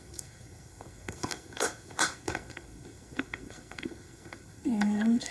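Handling of a stamp set case and rubber stamp sheet: light rustling and a few small clicks, with two sharper clicks a little over one and a half seconds in as a rubber stamp is pulled free and the case is handled.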